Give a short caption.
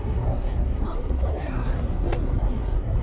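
Moving bus heard from inside the cabin: a steady low engine and road drone with a constant hum over it.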